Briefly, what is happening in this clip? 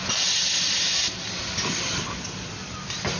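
Pneumatic assembly machine cycling.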